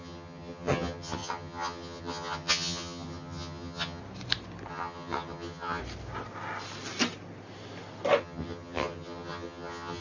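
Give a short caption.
Packaging being handled: a cardboard box opened and a rolled cloth mousepad slid out of its clear plastic tube, with scattered rustles, scrapes and light taps.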